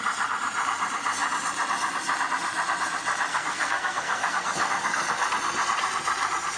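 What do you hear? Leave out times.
Model steam locomotive and coaches running on a model railway: a steady hiss with wheels clicking over the rail joints.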